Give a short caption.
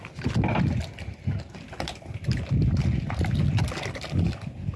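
Sharp metallic clicks of a spanner working the fuel-injector line fittings on a Nissan 2500 cc marine diesel engine.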